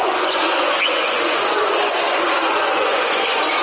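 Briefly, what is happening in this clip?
Sounds of a basketball game in a gym: the ball bouncing on the wooden court and sneakers squeaking, with a steady echoing mix of players' and spectators' voices.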